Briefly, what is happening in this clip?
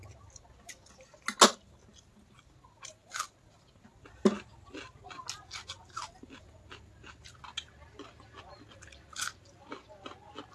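Close-up chewing of a mouthful of noodles, with scattered sharp clicks and clinks of a fork and spoon against the plate.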